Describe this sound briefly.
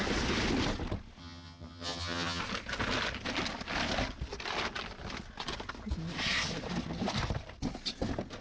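Cardboard boxes and plastic packaging rustling, crinkling and scraping as they are handled and shifted in a dumpster, with many irregular knocks and thuds.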